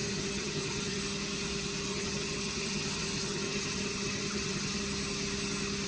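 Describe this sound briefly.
Fanuc Robodrill CNC milling machine cutting aluminium at high speed with an end mill in light adaptive (trochoidal) clearing passes: a steady hum under a broad, even hiss, unchanging.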